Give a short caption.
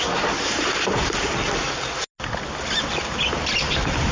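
Goat kids scrambling through straw and over wood.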